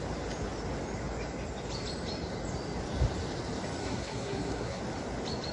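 Wind on the microphone, a steady low rumble. A small bird chirps three quick high notes about two seconds in and again near the end, and a brief low thump comes a little past the middle.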